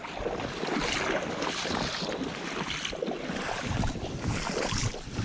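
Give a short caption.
Shallow spring-creek water running over weed beds, with irregular crunching and rustling from steps along the bank and a few louder swells of noise.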